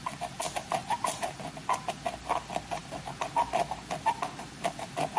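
X-Acto knife blade scraping the solder mask off a copper trace on a circuit board: faint, irregular little scratches and ticks, several a second.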